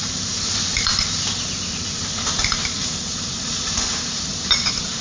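Salmon skewers sizzling steadily on a grill turned up to high. A few light clinks of a metal spoon against a small glass dish come about half a second in, near the middle and near the end.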